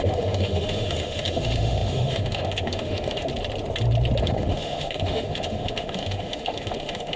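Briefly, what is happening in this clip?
Underwater sound picked up by a camera moving over a rocky reef: dense crackling clicks over a low rumble.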